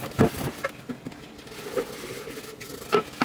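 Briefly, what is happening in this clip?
Washing up by hand at a stainless steel kitchen sink: a sponge scrubbing and water from the faucet splashing, with sharp knocks of dishes and metal against the sink. It comes in irregular stretches broken by short pauses.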